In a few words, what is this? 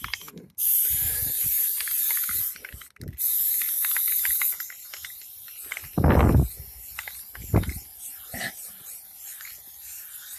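spray can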